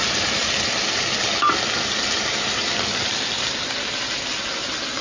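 Steady sizzling from a large iron wok of potato stew cooking under a flatbread lid. A short voice sound cuts in about one and a half seconds in.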